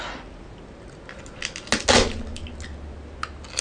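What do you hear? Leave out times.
Close-miked chewing of crunchy shredded green papaya salad (som tam): irregular crunches and chews.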